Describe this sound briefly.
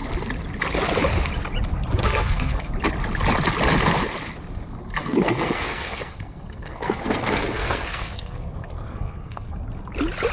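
Hooked redfish thrashing at the water's surface while it is fought and reeled in to a kayak: repeated irregular splashes.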